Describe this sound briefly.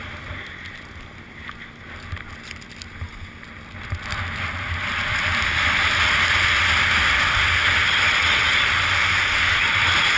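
Skis sliding and scraping down a snow slope.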